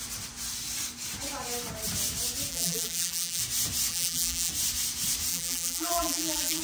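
Sandpaper rubbed by hand over painted cabinet wood in quick back-and-forth strokes, a steady rasping rhythm of about four to five strokes a second. It grows more even from about two seconds in.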